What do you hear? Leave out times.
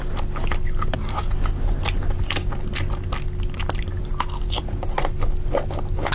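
A person biting and chewing crunchy food, with many sharp crunches close to the microphone.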